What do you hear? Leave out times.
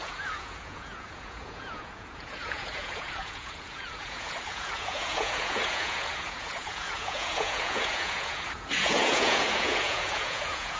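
Ocean surf washing in and drawing back in slow swells.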